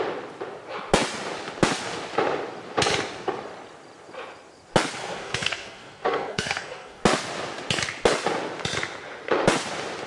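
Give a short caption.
A 2.25-inch, 35-shot fireworks cake firing ring shells.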